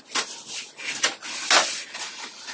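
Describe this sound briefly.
Rough scraping of hand tools over a damp sand-and-cement mortar floor bed being levelled.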